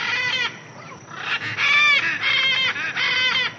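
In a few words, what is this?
bird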